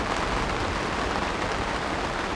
Chapel Fields, Helperthorpe, Malton, UK - inside poly tunnel ... outside thunderstorm ...
inside poly tunnel ... outside thunderstorm ... mics through pre amp in SASS ... background noise ...